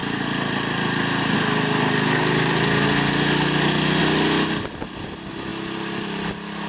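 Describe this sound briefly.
Sears 600 garden tractor's engine running under load as the tractor pushes dirt with its front blade, its pitch wavering and rising.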